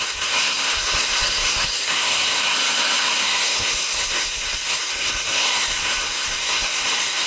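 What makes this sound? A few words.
power saw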